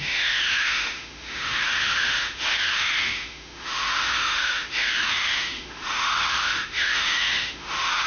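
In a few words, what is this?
lint roller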